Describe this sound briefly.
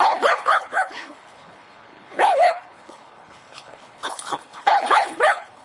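Pug barking at a bug on the ground, in short falling barks.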